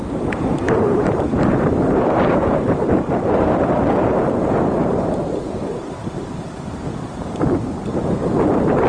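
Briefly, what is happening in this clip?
Wind buffeting the camera microphone.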